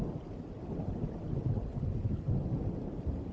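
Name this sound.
thunder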